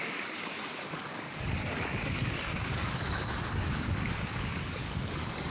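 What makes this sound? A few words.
waves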